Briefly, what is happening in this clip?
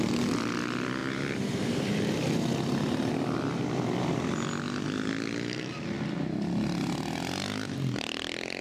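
Several supermoto motorcycles riding round a practice course, their engines revving up and down, the pitch rising and falling again and again as bikes accelerate and pass.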